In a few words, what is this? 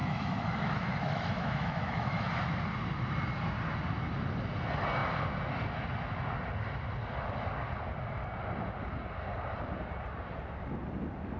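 jet engine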